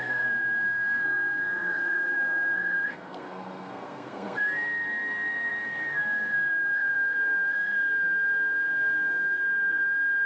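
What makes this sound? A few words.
whistling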